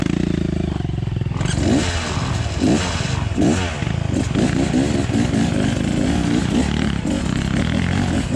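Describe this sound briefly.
Dirt bike engine on a rough trail climb, the throttle opened and closed again and again so the pitch keeps rising and falling.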